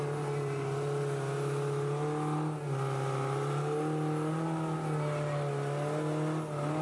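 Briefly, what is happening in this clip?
Off-road buggy's engine revving hard and held high as it claws up a steep mud bank, its pitch wavering with wheelspin.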